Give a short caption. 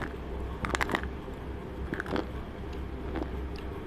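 Slate pencil being bitten and chewed right at a clip-on microphone.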